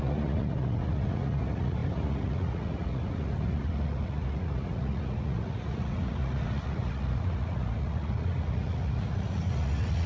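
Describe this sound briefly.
A motor vehicle engine running steadily.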